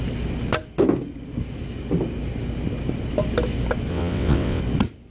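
Wood fire crackling inside a titanium tent stove: a steady rush with sharp pops and cracks scattered through, the loudest between a half and one and a half seconds in. The sound drops away briefly near the end.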